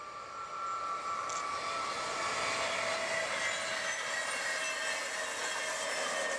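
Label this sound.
passenger train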